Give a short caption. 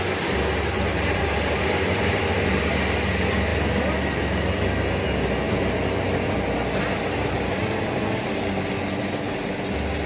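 Kubota DC-70 rice combine harvester running steadily while cutting and threshing rice, a dense continuous machine drone with a low engine hum.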